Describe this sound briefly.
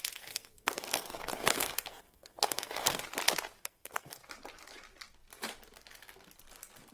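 Paper or plastic packaging being handled, rustling and crinkling in irregular bursts of short crackles that come and go.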